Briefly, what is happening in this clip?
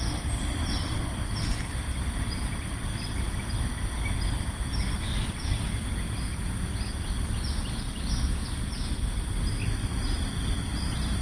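Outdoor ambience.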